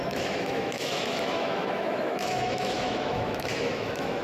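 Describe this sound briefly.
Frontball pelota ball struck by hand and smacking the front wall of a frontón, several sharp knocks at irregular intervals that ring on in the hall, over a steady background din.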